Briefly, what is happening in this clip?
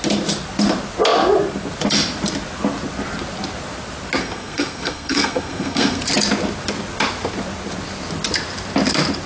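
Screwdriver working the terminal screw of a wall switch, with the switch and its wires handled against a metal electrical box: scattered, irregular clicks, scrapes and small knocks.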